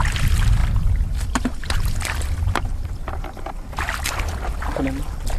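Footsteps sloshing and splashing through shallow water and mud in a flooded field, an irregular run of wet splashes, over a steady low rumble of wind on the microphone. A brief voice sounds about four and a half seconds in.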